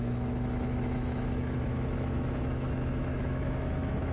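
Kitfox light aircraft engine and propeller held at run-up power, about 4,000 RPM, during the pre-takeoff run-up. The engine runs at a steady, unchanging pitch.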